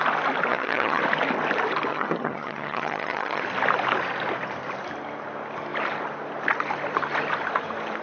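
River rapids rushing and splashing around a canoe's hull, with paddles splashing through the water.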